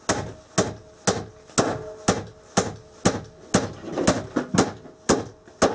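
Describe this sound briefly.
Hammer driving nails into wooden boards.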